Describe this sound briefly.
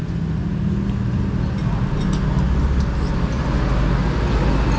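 Road traffic outside.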